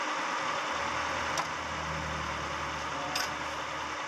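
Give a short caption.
Carbureted car engine idling steadily with the hood open while the idle is set at the carburetor. It was just cleaned, with a new spark plug and fuel filter, to cure a misfire and a missing idle.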